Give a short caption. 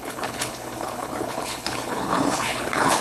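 Cassava simmering in coconut milk in a pan, the thickened liquid bubbling steadily, with scattered sharp pops and clicks.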